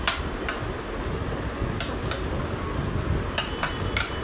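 Metal spoon clinking and scraping against a stainless steel thali plate: several sharp clinks at irregular intervals, a few ringing briefly. Under them runs a steady low rumble.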